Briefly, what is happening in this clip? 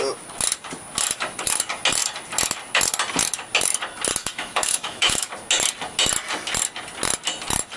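Socket ratchet wrench clicking as it is worked back and forth on a side-step mounting bolt under a pickup truck.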